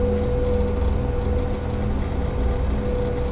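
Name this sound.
drone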